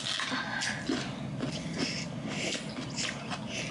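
Biting into a firm, crisp donut peach and chewing: a cluster of sharp crunches at the bite, then scattered small crunching clicks as it is chewed.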